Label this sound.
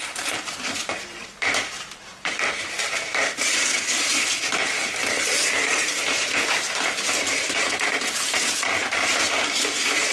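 laundry basket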